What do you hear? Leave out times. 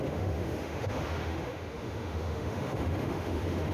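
Small sea waves breaking and washing up a pebble beach.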